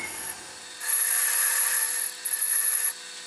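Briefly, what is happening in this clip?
Metal lathe running with a single-point tool, set on the top slide at the taper angle, cutting metal as the top slide is fed by hand. It starts with a steady whistling tone over the motor hum.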